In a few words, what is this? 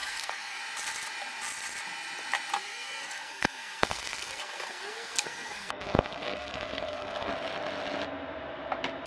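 arc welder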